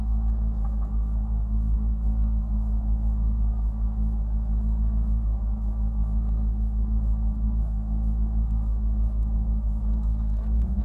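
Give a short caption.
Car engine heard from inside the cabin, with road rumble.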